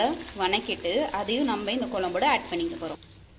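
Sliced onions and curry leaves frying in oil in a kadai, a faint sizzle under a louder person's voice. Both break off about two and a half seconds in, leaving a short quieter gap.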